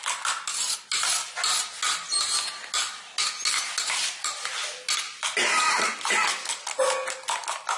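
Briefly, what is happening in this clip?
Steel spoon beating eggs in a stainless steel bowl: rapid, continuous clinking of the spoon against the bowl.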